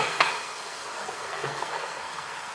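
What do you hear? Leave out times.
Ceramic plates clattering and scraping against a large iron wok as braised carp and sauce are scooped out, over a steady sizzle from the hot wok.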